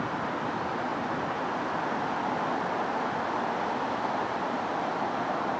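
Steady outdoor background rush with no distinct events, of the kind made by distant road traffic.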